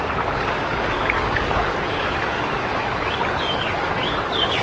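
Mountain stream rushing over rocks, with a few short bird chirps about three and a half seconds in. Near the end the water gets louder and brighter, turning into churning rapids.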